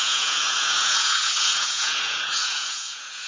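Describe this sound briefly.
Dental high-speed drill and suction running in the mouth while a metal crown of the bridge is opened.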